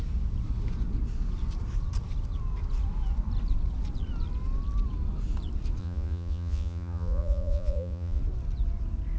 Unnamed Road, Louth, UK - grey seals ... donna nook ...
grey seals ... donna nook ... generally females and pups ... SASS ... birds calls ... skylark ... starling ... pied wagtail ... meadow pipit ... redshank ... dunnock ... curlew ... robin ... crow ... all sorts of background noise ...